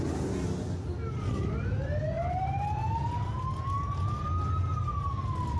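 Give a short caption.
A siren wailing.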